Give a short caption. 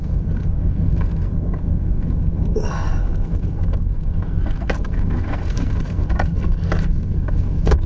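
Truck engine running, heard from inside the cab as a steady low hum, with a few short clicks and rustles of handling.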